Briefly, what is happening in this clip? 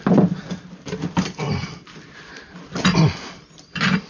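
Steel tire irons knocking and scraping against a steel tractor wheel rim and the center post of a manual tire-mounting station, in irregular clanks, as a stubborn tire bead is levered onto the rim.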